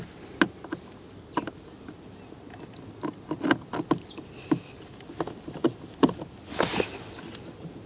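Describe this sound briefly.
Scattered small clicks and taps of a Phillips screwdriver working plastic push rivets out of a car's under-dash trim panel, plastic on plastic.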